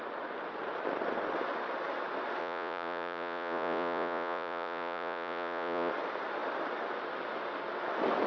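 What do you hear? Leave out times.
Wind rush and motor and propeller noise of a Nano Talon FPV plane in flight, picked up by its onboard camera: a steady rushing noise with a faint steady hum under it and a few louder surges.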